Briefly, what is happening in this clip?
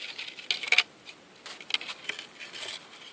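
Wooden stick stirring charcoal powder into melted spruce pitch in a small metal tin, giving irregular scrapes and light clicks against the tin.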